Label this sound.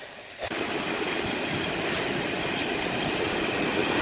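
chainsaw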